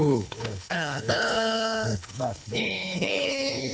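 A voice drawing out long, sung-sounding notes twice, over the steady sizzle of a pan of njahi beans on a gas burner as coconut cream is poured in.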